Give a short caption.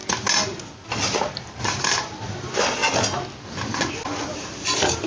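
Light, scattered clinks and taps on a stainless steel plate as fried luchis are set down on it by hand, with a soft rustle of the puffed bread.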